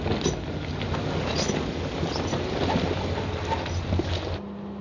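Jeep Wrangler JK crawling over loose rock, its engine running low under the crunch and clatter of tyres on stones as it passes close by. About four and a half seconds in, the sound cuts off abruptly to a quieter steady hum.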